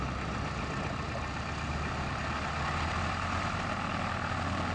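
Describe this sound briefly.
Piston engines of vintage biplanes running at idle with propellers turning, a steady loud drone.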